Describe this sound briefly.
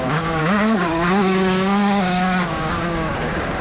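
Yamaha YZ125's single-cylinder two-stroke engine ridden hard, revving up and shifting, its pitch climbing and dropping again and again, with sudden throttle cuts a few times.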